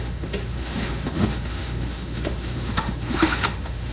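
Rustling and light scrapes of paper and plastic school supplies being pulled out of a fabric backpack by hand, with a few short knocks.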